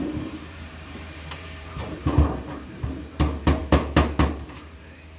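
Galvanized sheet-metal duct stack being handled and then tapped with a hammer: some rattling of the sheet metal, then about six sharp knocks in quick succession past the middle.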